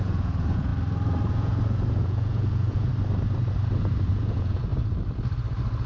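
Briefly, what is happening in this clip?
Honda CB500X's parallel-twin engine running steadily as the motorcycle is ridden, heard from the rider's seat.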